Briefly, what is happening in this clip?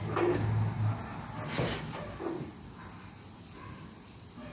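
Hand tools working on a garden tractor's steel frame: scattered metal clicks and clanks.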